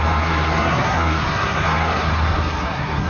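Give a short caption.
Heavy-truck diesel engine, a Cummins ISM inline-six, running, its low note swelling and easing in level several times.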